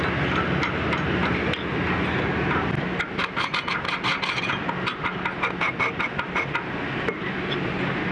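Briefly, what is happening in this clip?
An engine running steadily with a fast, dense clatter.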